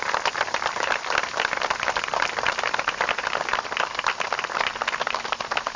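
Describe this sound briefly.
Audience applauding: dense, steady clapping from a crowd of a few dozen people.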